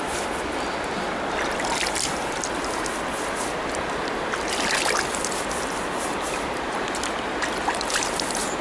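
Shallow river running over a stony bed, with a few splashes and dribbles as handfuls of cold river water are scooped up and poured over a head of hair.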